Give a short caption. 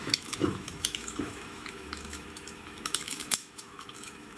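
A person biting and chewing food close to the microphone: scattered small crackling clicks and crunches.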